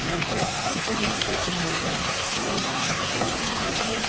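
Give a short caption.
Steady rushing water, a recorded nature-sound bed, with a faint voice murmuring beneath it: the masking background of a subliminal affirmation recording.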